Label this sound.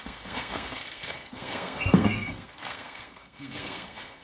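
packing paper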